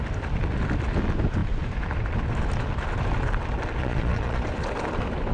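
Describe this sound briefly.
Heavy wind rumbling and buffeting on the camera microphone while riding a mountain bike along a dry dirt singletrack, with small clicks and rattles from the bike and tyres on the trail throughout.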